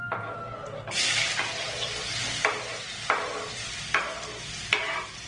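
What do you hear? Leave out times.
Potatoes frying in hot oil in a black kadai (wok).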